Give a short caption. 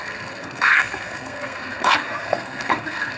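A spoon stirring instant noodles and vegetables in a frying pan, scraping and tapping against the pan a few times, over the steady sizzle of the simmering noodles.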